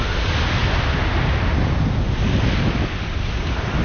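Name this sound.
sea waves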